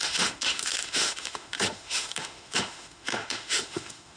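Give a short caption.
Slime being pressed, poked and squeezed by hand.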